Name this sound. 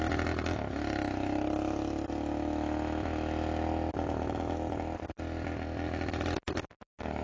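minibike engine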